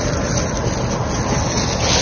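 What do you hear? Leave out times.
Steady hissing, rustling noise.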